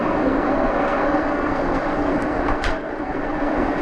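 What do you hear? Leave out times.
Baby Axelson engine lathe running, its spindle at about 849 RPM.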